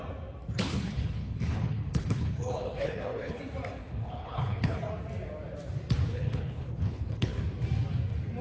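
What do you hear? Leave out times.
Volleyball hits and bounces on a hardwood gym floor.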